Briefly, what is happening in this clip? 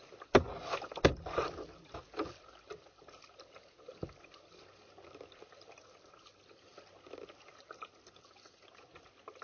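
Paddling a canoe on a calm river: paddle strokes splashing and dripping in the water. A few sharp knocks stand out.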